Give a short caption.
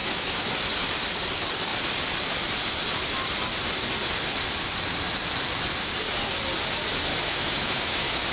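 Lego Technic electric motors and plastic gears running steadily as they drive a tilting platform, a continuous whirr with fast fine clicking.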